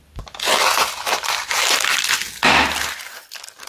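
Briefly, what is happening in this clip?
Plastic bags handled by hand.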